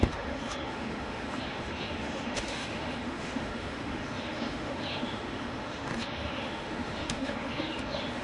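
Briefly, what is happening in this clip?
Steady outdoor background hiss with many small bird chirps throughout, and a few sharp clicks.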